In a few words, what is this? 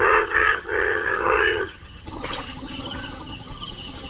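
frog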